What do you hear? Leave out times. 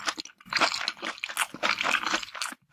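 Close-miked ASMR eating sounds of a person chewing lobster meat: a rapid, irregular run of short wet clicks.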